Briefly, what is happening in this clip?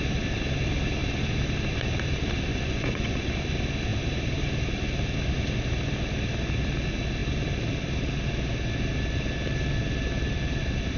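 Helicopter in flight heard from inside the cabin.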